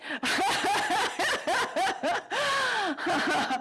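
A woman laughing, in a run of short bursts with one longer drawn-out laugh past the middle.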